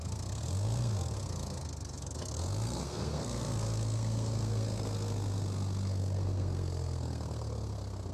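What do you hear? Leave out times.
Mahindra 4WD tractor's diesel engine revving up and down repeatedly.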